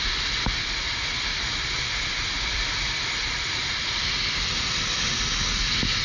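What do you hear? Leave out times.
Steady rushing of a waterfall close by, with a low rumble underneath and a few short clicks and knocks scattered through.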